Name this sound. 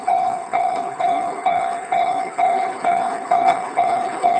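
crossing bell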